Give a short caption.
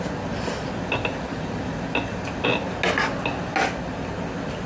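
Metal spoon and fork clicking and scraping against a dinner plate.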